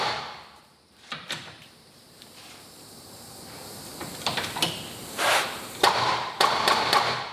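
Metal clicks and clunks of a valve spring checker being set on the rocker arms of a drag-race engine and levered down on the springs, in several separate bursts, as each spring's pressure is checked.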